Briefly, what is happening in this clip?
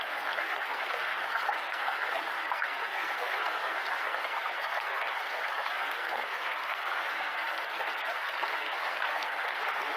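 Shallow woodland stream flowing over a stony bed: a steady rushing of water picked up by a trail camera's microphone.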